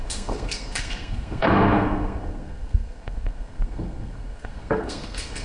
Sound effects > Objects / House appliances
Bomb shelter door locking mechanism 3
In the basement of our apartment building, there is a bomb shelter with heavy metal doors, kind of like submarine doors. This is the sound of its locking mechanism.